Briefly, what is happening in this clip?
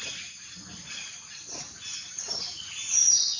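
Forest ambience: a steady high insect drone.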